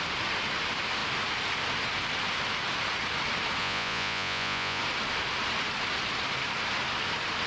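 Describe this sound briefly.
Hail and heavy rain pelting roofs and the ground in a loud, steady, dense hiss that does not let up.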